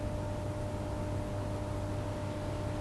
berlin, friedelstraße: stromkasten - the city, the country & me: electrical pillar box
the city, the country & me: october 26, 2011